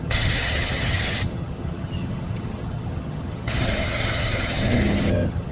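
Gravity-feed paint spray gun hissing in three bursts as the trigger is pulled and let go, with a quieter pause of about two seconds before the last burst. These are test passes of thick enamel paint onto paper while the gun's airflow and spray pattern are being set.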